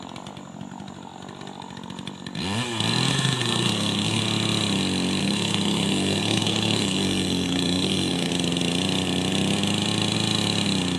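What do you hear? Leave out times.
Craftsman chainsaw idling.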